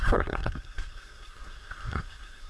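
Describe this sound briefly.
Handling noise from a handheld camera.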